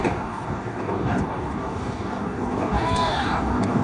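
Wind buffeting the microphone in a low, fluctuating rumble, with a short voiced exclamation that rises and falls in pitch about three seconds in.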